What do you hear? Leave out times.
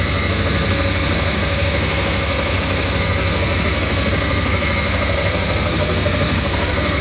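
HCCI test engine running steadily on producer gas from a biomass gasifier, with a rapid, even pulse under a dense mechanical din.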